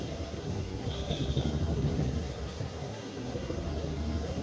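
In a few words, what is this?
train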